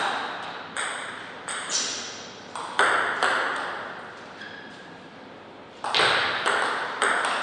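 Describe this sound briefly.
Table tennis rallies: quick, sharp ticks of the ball striking paddles and the table, some leaving a short ringing ping.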